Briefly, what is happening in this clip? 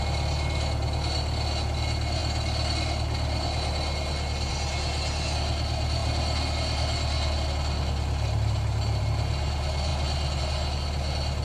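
Kubota M9000 tractor's four-cylinder diesel engine running steadily while its front loader pushes a pickup truck.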